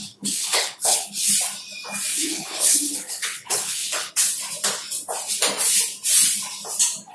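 Marker pen on a whiteboard writing out an equation: a string of short, irregular scratchy hisses, one for each stroke.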